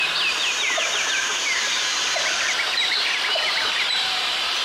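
Birds singing faintly: a quick run of falling whistled notes, then a burst of short up-and-down chirps about halfway through.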